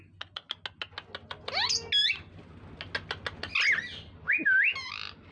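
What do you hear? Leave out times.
Plum-headed parakeet calling close by.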